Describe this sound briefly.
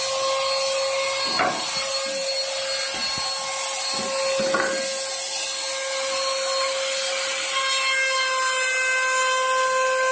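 Corded electric power tool working pine boards, its motor giving a steady whine.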